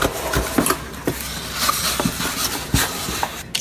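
Cardboard mailer box being opened by hand, with the rustle of its crinkle-cut paper shred filler and a few sharp clicks and knocks from the box, the loudest about a second in and again near the end.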